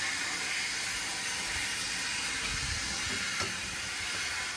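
A steady hiss, which drops away sharply near the end.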